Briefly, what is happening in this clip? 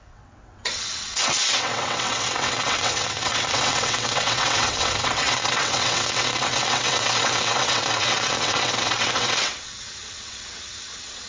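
A few clicks and knocks.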